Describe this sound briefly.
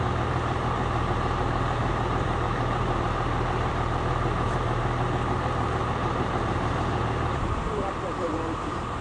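A vehicle engine idling steadily close by.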